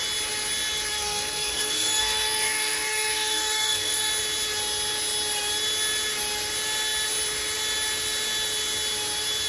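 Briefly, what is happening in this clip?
A small electric motor runs steadily with a constant whine, over a scratchy sound of Tulsi wood being worked.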